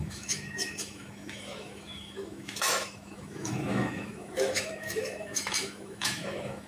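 Light clicks and taps of a kitchen knife slicing pieces of moringa drumstick held in the hand over stainless steel plates, with one sharper click about two and a half seconds in.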